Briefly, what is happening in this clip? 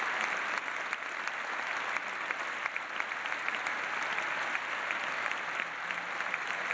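Large arena audience applauding steadily: a dense mass of many hands clapping.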